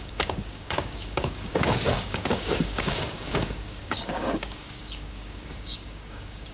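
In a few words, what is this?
knocks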